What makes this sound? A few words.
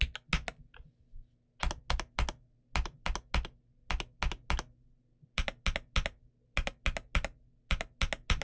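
mechanical keyboard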